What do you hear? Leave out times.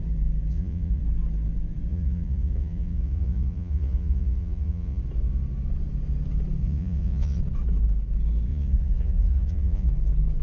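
Off-road vehicle's engine running steadily at low speed, heard from inside the cab: a deep rumble with a level engine hum.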